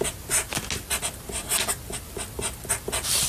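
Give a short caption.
A pen scratching on paper in many short, quick strokes: drawing or writing by hand.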